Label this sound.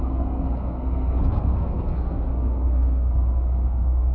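truck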